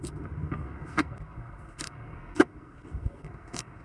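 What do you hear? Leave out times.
Chef's knife chopping peeled carrots on a wooden cutting board: about ten sharp knocks as the blade cuts through and strikes the board, at uneven intervals.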